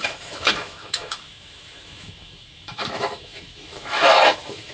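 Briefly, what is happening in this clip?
A rubber gas mask and a rubberised hood being handled and shifted on a bed: irregular rustling and rubbing with a few small clicks and knocks.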